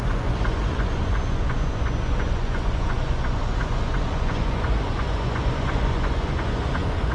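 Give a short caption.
Semi truck cab at highway speed: steady diesel engine drone and road noise with no break, and a faint high whistle that slowly climbs in pitch.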